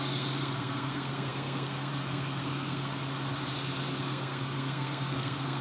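Fidget spinner spinning, giving a steady low whirring hum over a background hiss.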